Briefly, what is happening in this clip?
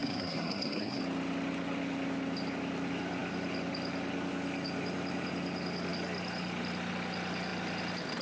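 An engine running steadily.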